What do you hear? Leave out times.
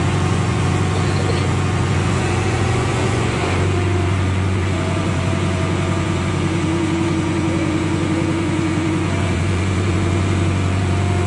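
Diesel engine of a hydra pick-and-carry crane running steadily while it works the boom hydraulics to lift a heavy load.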